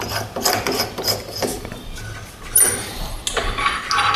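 Drill chuck on a benchtop milling machine being worked by hand to swap drill bits: a run of small metal clicks and clinks, with one louder, ringing clink a little under three seconds in.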